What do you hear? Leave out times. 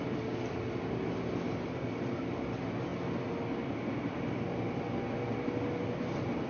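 Interior ride sound of a 205-series electric commuter train's motor car running at speed. The traction-motor whine climbs slowly in pitch as the train gathers speed, over a steady rumble of wheels on the rails.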